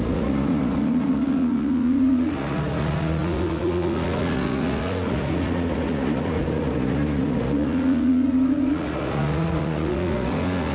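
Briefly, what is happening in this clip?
Sportsman stock car's V8 engine heard loud from inside the cockpit.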